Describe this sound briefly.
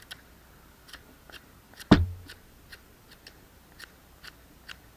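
Fixed-blade knife whittling a point on a bark-covered stick.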